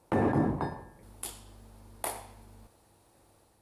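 Three quick knocks in a row, then a faint low hum that starts about a second in, with two sharp clicks over it, and cuts off a little before three seconds in.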